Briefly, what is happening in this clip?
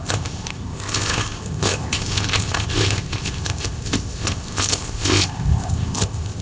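Slime being squeezed, poked and stretched by hand, giving a steady run of small sticky clicks and crackling pops.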